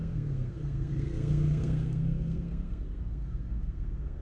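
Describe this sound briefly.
City street traffic.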